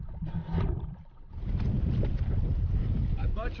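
Water sloshing and knocking around a camera at the sea surface, then from about one and a half seconds in, a steady low rumble of wind buffeting the microphone above the water.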